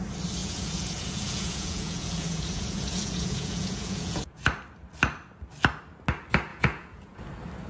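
Zucchini pancake batter sizzling in hot oil in a frying pan, then about seven sharp knife chops on a cutting board, a little irregular in spacing.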